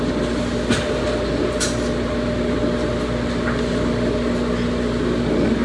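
Steady low hum from a fan or appliance running in a small kitchen, with a couple of faint clicks as a plastic sour cream tub is handled and opened.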